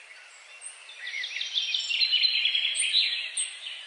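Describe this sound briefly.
Many small birds chirping and twittering over faint background noise.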